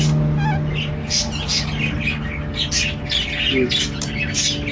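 Small birds chirping again and again in short high notes, one call gliding down in pitch about half a second in, over a steady low hum.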